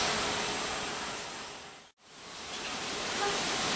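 Steady background hiss of room and microphone noise that fades down to a brief total silence about halfway through, then fades back up: the join of an edit between two recordings.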